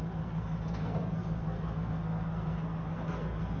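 Heavy truck's diesel engine running steadily, a low even hum with a rumble beneath it.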